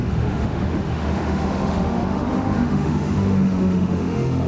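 Engine of a road vehicle running steadily with traffic and road noise, a low drone that swells slightly past the middle.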